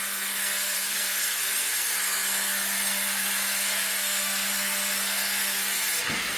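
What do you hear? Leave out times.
FIMAKSAN Fİ.120/HDG vertical band saw cutting a log carried on its Fİ.130/HKD.3 carriage: a steady motor hum under the hiss of the blade through the wood, slowly growing louder.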